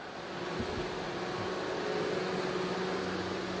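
A car's engine and cooling fan running close by with a steady hum as the car creeps slowly into a tight parking space. The hum grows a little louder over the first second or two, then holds.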